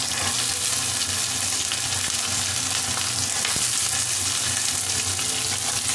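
Sliced onions sizzling steadily in hot oil in a metal kadhai, stirred with a metal spoon: the first sauté of onions in the tempering for sambhar.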